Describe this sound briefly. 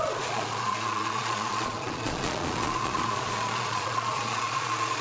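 Beetleweight combat robots fighting: the electric whine of a spinning disc weapon and drive motors wavers in pitch, broken by repeated sharp metal-on-metal hits as the spinner strikes the steel wedge robot and the arena walls.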